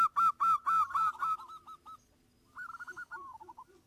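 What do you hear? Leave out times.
Zebra doves (perkutut) singing.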